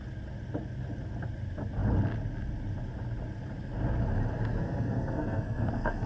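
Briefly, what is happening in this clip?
Steyr-Puch Haflinger off-road vehicle's air-cooled flat-twin engine running as it drives over rough dirt tracks, with occasional knocks from the bumpy ground.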